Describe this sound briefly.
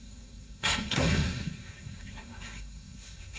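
A fiberglass roadster deck lid being shut.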